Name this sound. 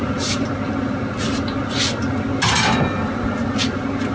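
roasting dish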